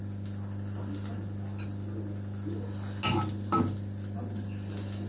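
A fork clicking twice against a non-stick frying pan while spring onions are lifted out, over a steady low hum.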